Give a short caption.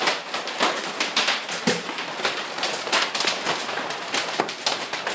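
Hail hitting the roof, heard from inside the attic under the roof deck: a dense, unbroken clatter of sharp impacts that keeps up throughout.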